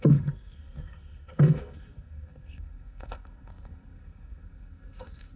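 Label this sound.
clay pot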